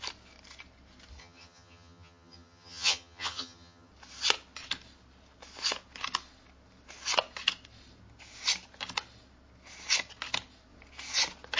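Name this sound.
booster pack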